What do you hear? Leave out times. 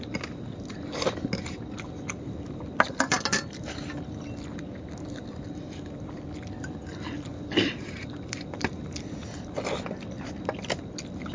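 Close-up eating sounds of people eating rice and chicken curry with their hands from steel plates: chewing, biting into chicken on the bone, and fingers scraping food off the metal plates, giving scattered short clicks and scrapes. A steady faint hum runs underneath.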